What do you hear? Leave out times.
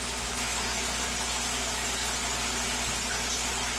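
Steady bubbling of an aquarium bubble bar releasing streams of air bubbles through the tank water, with a low steady hum underneath.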